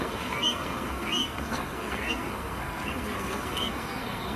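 A young waterbird chick peeping: a string of short, high, arched peeps, about one or two a second.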